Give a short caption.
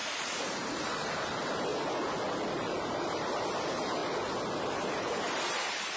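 F/A-18 Super Hornet jet engines running at high power on the catapult, run up for launch: a loud, steady roar.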